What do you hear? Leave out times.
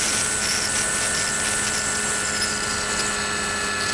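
RC model aircraft's motor and propeller running steadily, heard from the aircraft's onboard camera, with wind rushing over the microphone. The whine stays at one pitch.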